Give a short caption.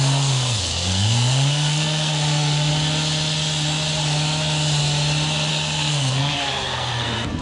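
Handheld cut-off saw cutting through a sheet of steel plate. A steady running tone comes first.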